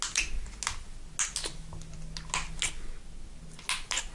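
Sharp, irregular clicks, about three a second, as long acrylic fingernails poke and press soft glitter slime in a plastic tub. The slime is sold as a clicking, crunchy slime.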